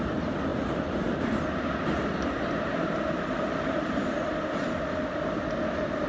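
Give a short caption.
Metro train running through a tunnel.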